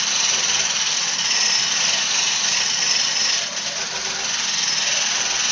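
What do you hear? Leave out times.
Hand-held immersion blender running steadily in a glass, whipping heavy cream with coffee toward stiff peaks.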